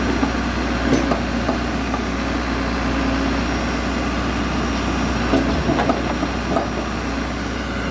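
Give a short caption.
Komatsu WB93R-2 backhoe loader's diesel engine running steadily while the backhoe arm is worked hydraulically, with a held whine over the engine. A few knocks from the machine.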